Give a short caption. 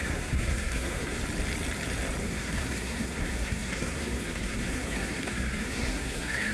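Steady outdoor background hiss with a low rumble underneath, broken by a few faint knocks.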